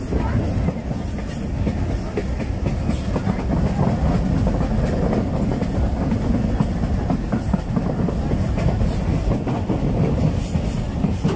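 Passenger train running along the track: a steady, loud rumble of the coach, with scattered clicks from the wheels.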